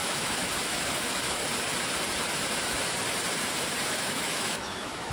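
Steady, even rush of falling water from a waterfall, which cuts off abruptly about four and a half seconds in. A quieter outdoor ambience follows, with one short low thump near the end.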